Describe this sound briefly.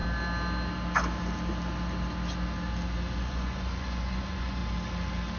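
Hydraulic RC model excavator running, its pump motor giving a steady hum.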